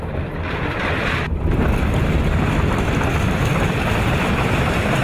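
Corrugated steel hangar door being rolled open by hand: a loud, steady metallic rolling rattle with a deep rumble underneath.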